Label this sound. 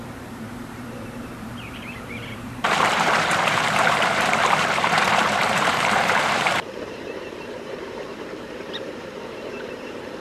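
stream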